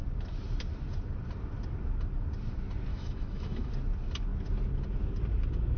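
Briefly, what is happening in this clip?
Steady low rumble of a moving car, with a few faint clicks.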